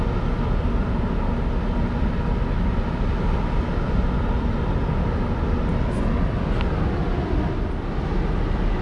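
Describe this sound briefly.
Large passenger ferry's diesel engines running.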